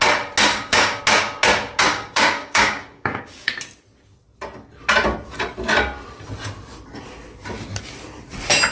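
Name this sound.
hammer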